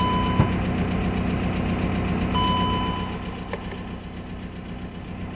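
The 2.0 TDI four-cylinder diesel of a 2014 VW Crafter van idling steadily, heard from inside the cab. Two short dashboard warning chimes sound over it, one at the start and another about two and a half seconds later.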